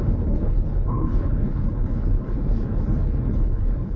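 Steady road noise of a car driving at highway speed, heard from inside the cabin: a low, even rumble of tyres and engine.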